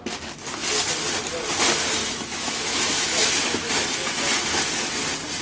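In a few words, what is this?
packaging rustle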